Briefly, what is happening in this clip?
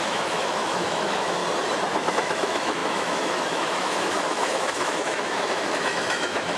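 Freight cars rolling past close by, their steel wheels running on the rails in a loud, steady noise that holds for the whole stretch.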